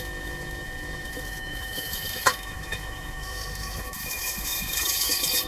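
Underwater pool sound picked up by a submerged camera: a steady hum made of several tones, with three rushes of high hiss and one sharp click about two seconds in.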